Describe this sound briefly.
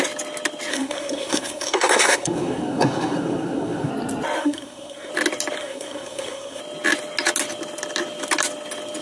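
Irregular sharp clicks and knocks of wood on wood: painted wooden battens being handled, slotted into a notched joint and set down on a wooden desktop.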